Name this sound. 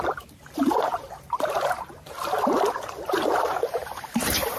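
lake waves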